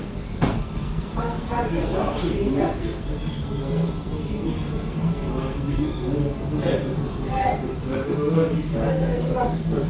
graz iv. - gasthaus k. gartner
gasthaus k. gartner
26 November 2009, ~20:00